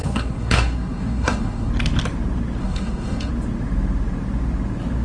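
Computer keyboard keystrokes: a handful of separate key clicks spread over a few seconds, the sharpest about half a second in, over a steady low hum.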